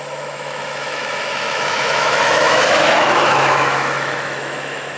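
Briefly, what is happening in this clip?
Isuzu light truck driving past.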